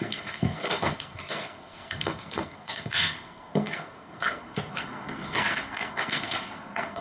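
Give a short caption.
K'nex plastic connectors and rods clicking and rattling as they are handled and snapped together, in irregular clicks with a few sharper snaps.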